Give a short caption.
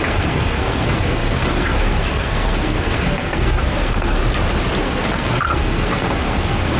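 Kayak being paddled: water splashing and dripping off a double-bladed paddle in scattered small drips, over a steady wash of water against the hull.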